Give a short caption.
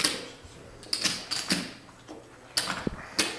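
Clay poker chips clicking against each other as they are handled and stacked, in a dozen or so irregular sharp clicks, some in quick runs.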